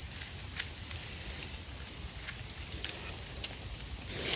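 Steady high-pitched insect chorus in forest, with a few faint ticks and soft rustling of leaf litter near the end.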